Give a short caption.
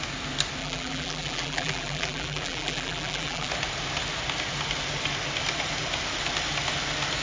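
Model of a yellow Plan U diesel train running along the track.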